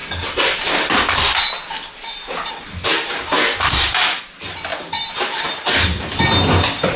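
Irregular clacks and knocks of milking-unit hoses and fittings being pulled off a stainless-steel wash manifold and handled, with a few heavier thuds.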